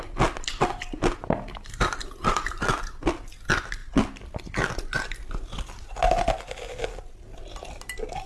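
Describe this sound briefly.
Close-miked biting and chewing of soft frozen green barley ice balls: a dense run of crackling, crunching bites and chews.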